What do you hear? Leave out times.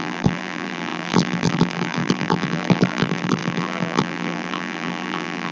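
Computer keyboard keys being struck while code is deleted in a text editor. A single click.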